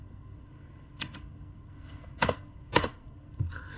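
A computer keyboard being typed on: several sharp, irregularly spaced keystrokes.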